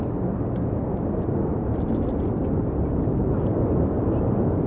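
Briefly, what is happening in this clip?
Jet noise from an F-35A's single Pratt & Whitney F135 turbofan as the fighter flies past.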